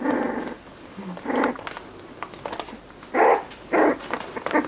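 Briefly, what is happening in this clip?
20-day-old Pembroke Welsh Corgi puppies whimpering and squeaking in short, scattered calls.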